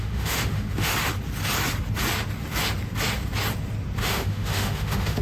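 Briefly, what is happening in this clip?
Wad of paper towels dabbed repeatedly onto stained carved plaster rock, blotting off the excess stain.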